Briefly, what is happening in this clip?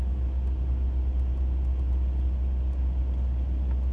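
Chevrolet Blazer ZR2 running along a snowy trail: a steady low rumble of engine and drivetrain.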